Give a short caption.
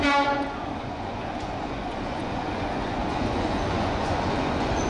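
Type 2 diesel locomotive engine running as the locomotive approaches slowly, growing louder as it nears.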